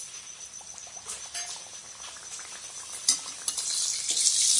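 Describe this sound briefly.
Khandvi, a stuffed besan pastry, deep-frying in hot oil.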